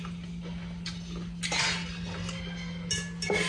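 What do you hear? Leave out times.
A person eating rice noodle soup: chewing, with utensils clinking against the bowl in scattered small knocks, over a steady low hum.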